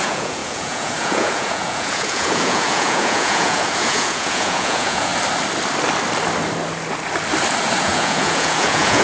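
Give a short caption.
Small sea waves breaking and washing up on a sandy beach.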